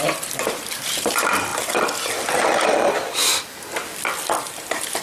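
Clinks and scrapes of a knife against a plate and cutting board as cut raw beef is moved onto a plate, with one longer, louder scrape about halfway through.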